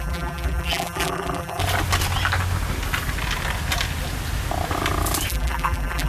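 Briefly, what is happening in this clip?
Cats crunching dry kibble, with scattered sharp crunches over a low steady rumble.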